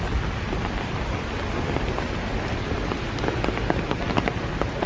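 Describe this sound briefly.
Steady rain falling through trees onto leaves and a path.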